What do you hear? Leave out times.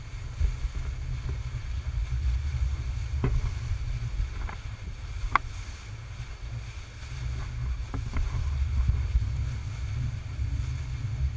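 The bow wave of a coastal cargo ship rushing and breaking as the bulbous bow cuts through open sea, under a heavy low rumble of wind on the microphone. A few brief sharp ticks stand out now and then.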